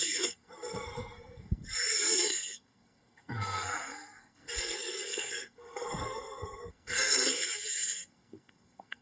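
A man breathing hard in and out through an open mouth, about seven heavy, noisy breaths of roughly a second each, then quieter near the end. It is heavy breathing against the capsaicin burn of superhot chili sauces.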